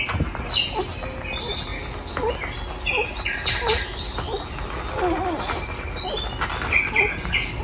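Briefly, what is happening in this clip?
A litter of young Australian Shepherd puppies squeaking while they nurse, many short high squeaks coming on and off throughout.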